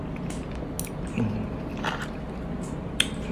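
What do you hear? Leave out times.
Close-up eating sounds of a person chewing misua noodle soup and rice.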